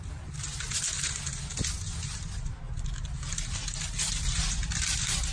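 Dry palm fronds rustling and crackling in irregular surges as they are handled and shifted about by hand.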